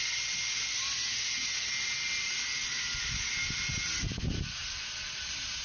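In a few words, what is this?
handling noise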